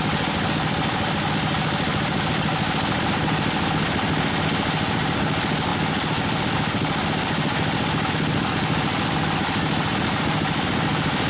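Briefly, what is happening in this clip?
Band sawmill running steadily, its blade cutting a weru (Albizia procera) log into slabs, with a high hiss that comes and goes as the blade enters and leaves the wood.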